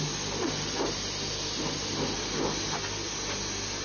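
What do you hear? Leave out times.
High-pressure washer jet spraying water against a pickup's wheel and lower bodywork.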